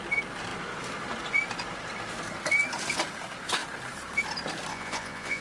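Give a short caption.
Car driving over a rough gravel forest track, heard from inside the cabin.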